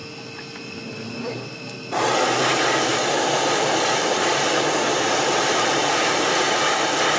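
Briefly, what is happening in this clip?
Gas torch burning with a steady noise as its flame heats the dented aluminium alloy wheel rim, a stage of dent repair before the dent is pushed out.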